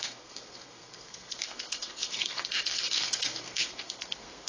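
Protective plastic film being peeled off a new Apple iPad Keyboard Dock: scattered faint crinkles and light clicks, with a sharper click a little before the end.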